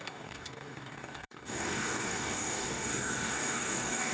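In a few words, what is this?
machine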